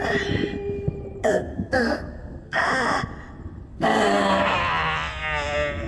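A woman's short moaning sobs, then a loud, long, wavering wail of distress from about four seconds in, over a low steady tone.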